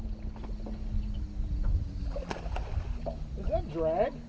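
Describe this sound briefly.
Water noise picked up by an underwater line camera.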